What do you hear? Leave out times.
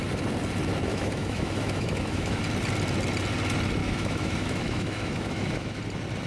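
Motorcycle engine running steadily at riding speed along a dirt track, a constant low hum with a rushing haze of wind and road noise over it.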